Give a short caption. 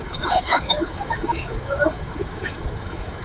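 Small taps and clicks as a plastic bottle is handled and cooking oil is poured into a miniature clay kadai, over a steady high-pitched insect trill.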